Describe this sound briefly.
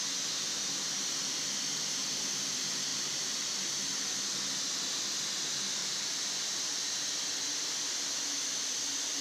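Aérogommage (low-pressure abrasive blasting) nozzle running continuously: a steady, loud, high hiss of compressed air and fine abrasive media blasting paint off a car chassis's sheet-steel floor pan.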